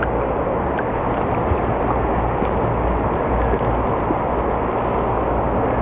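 Dead silence for the first half-second or so, then the steady rushing hiss of river water picked up by a camera held underwater, with scattered faint ticks and clicks.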